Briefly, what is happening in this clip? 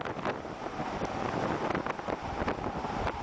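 Storm-force wind and waves breaking over a ship's deck: a loud, steady rushing roar, with gusts buffeting the microphone now and then.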